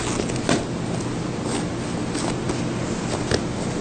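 Hands handling and pressing bread dough on a stone countertop, with one sharp knock less than a second in and a few faint taps later.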